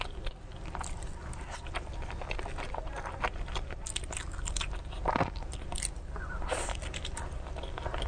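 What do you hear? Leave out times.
Close-miked mouth sounds of someone biting into and chewing soft pastries, including a taro-paste egg tart, with many small wet clicks and smacks throughout.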